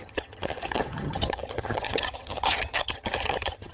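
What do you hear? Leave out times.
Mountain bike clattering over a loose gravel and stone trail: the tyres crunch on the stones and the bike rattles with many rapid, irregular knocks and clicks over a low rumble.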